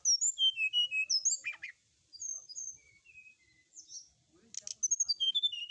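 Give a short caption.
Brown-chested jungle flycatcher (SRDC) singing a fast, varied run of high whistled and chirping notes, some gliding up and some gliding down.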